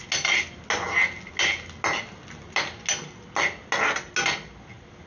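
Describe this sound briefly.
Metal spatula scraping and stirring pieces of dried coconut around a metal kadhai as they roast in a little oil.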